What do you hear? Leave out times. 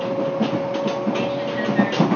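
Fukuoka City Subway 1000N series train heard from inside the passenger car while it runs.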